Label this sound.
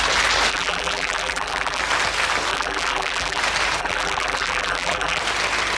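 applause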